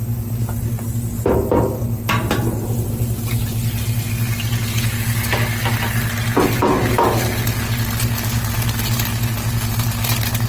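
Eggs being cracked and fried on a hot Blackstone griddle: two sets of sharp taps, about one and a half seconds in and again about six and a half seconds in, over a steady sizzle of butter and eggs frying. The sizzle grows louder about halfway through.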